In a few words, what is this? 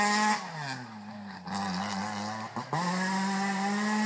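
rally car engine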